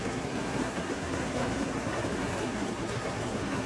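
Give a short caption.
Heavy thunderstorm rain pouring steadily, an even rushing noise that holds at the same level throughout.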